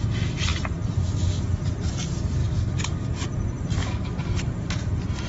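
Sheets of drawing paper being handled and shifted on a tabletop: a few faint rustles and taps over a steady low hum.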